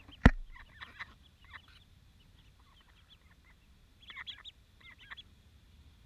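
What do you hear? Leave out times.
Ducklings peeping in short high chirps.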